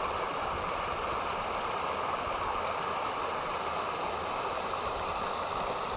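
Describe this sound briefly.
Rainwater runoff rushing over a small rocky cascade and weir in a swollen stream: a loud, steady rush of water.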